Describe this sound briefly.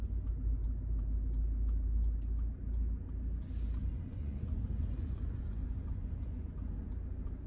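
Car cabin noise while driving: a low engine and road rumble.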